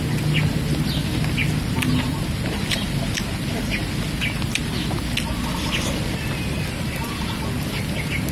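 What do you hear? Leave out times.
A person eating omelet with a metal spoon: chewing and mouth clicks, and the spoon scraping and clinking on a wooden tray, heard as a scatter of short sharp clicks.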